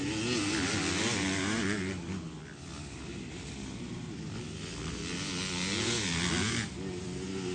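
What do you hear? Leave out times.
Motocross dirt bikes on the track, their engines revving up and down again and again as they accelerate and brake through the course.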